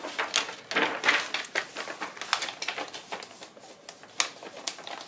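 Paper rustling as the pages of a printed instruction booklet are flipped and a loose sheet is handled: a run of short, crisp rustles, busiest in the first couple of seconds and then thinning out.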